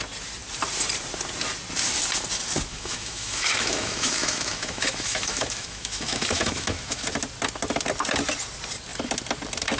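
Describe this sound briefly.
Upper plastic steering-column shroud being wiggled and worked loose by hand.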